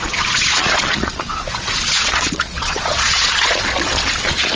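Shallow creek water trickling among mangrove roots, with irregular splashes through it.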